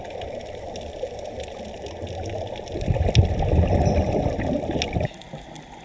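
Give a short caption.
Underwater sound of a scuba diver breathing through a regulator: gurgling bursts of exhaled bubbles alternating with short hisses of inhaled air, over a steady wash of water.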